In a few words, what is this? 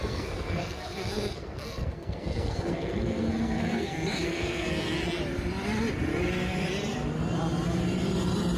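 dirt bike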